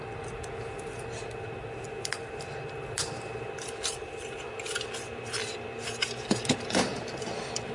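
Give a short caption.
Scattered clicks and knocks of tools and parts being picked up and set down on a workbench mat.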